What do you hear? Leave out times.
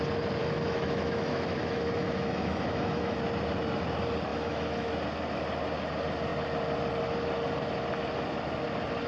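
Cummins ISX 14.9L inline-six diesel engine of a 2007 International 9400i semi truck running steadily at idle, with a steady whine over the engine note.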